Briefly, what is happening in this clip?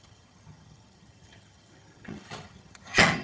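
Metal mounting bracket of a mitre saw stand knocking and clacking against the stand's metal tube rails as it is fitted and locked in place.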